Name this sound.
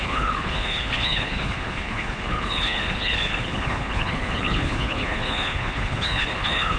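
bird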